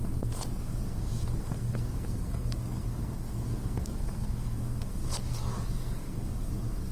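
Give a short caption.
Steady low hum of room and recording noise, with a few brief faint clicks and short rustling noises scattered through it.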